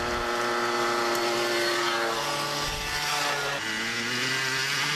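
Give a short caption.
Dirt bike engine running while being ridden.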